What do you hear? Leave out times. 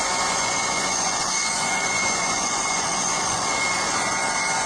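Handheld electric hot-air blower running steadily, a rush of air with a steady motor whine, drying the decoupage glue under a napkin layer.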